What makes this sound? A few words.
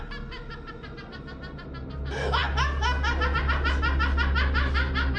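laughter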